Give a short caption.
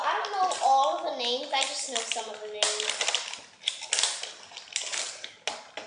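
Clear plastic toy packaging crinkling and rustling in the hands as a child works at tearing it open.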